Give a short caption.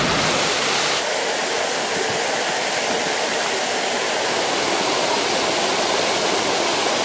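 Steady rush of a stream running over rocks.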